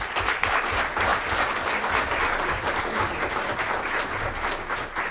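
Audience applauding, a dense patter of many hands clapping that starts at once and fades out near the end.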